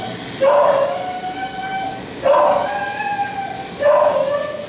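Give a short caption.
Small dog crying out over and over, high yelping howls, while its front paw is held for clipping.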